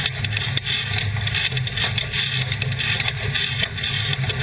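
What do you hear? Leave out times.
Off-road race truck's engine running steadily under load, with a constant rattling and knocking of the chassis and cab over rough dirt and a steady rush of wind and road noise, heard from inside the cab.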